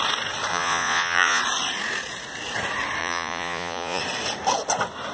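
Radio-controlled electric trophy trucks running on the dirt track: a steady hiss of tyres on dirt and motors, with no engine note.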